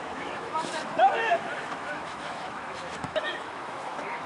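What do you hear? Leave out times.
Voices shouting on a football pitch during open play.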